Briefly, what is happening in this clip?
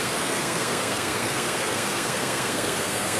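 Waterfall rushing steadily as white water cascades over wide, low rock steps into a pool.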